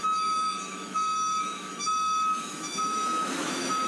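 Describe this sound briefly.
A fire truck's engine runs steadily.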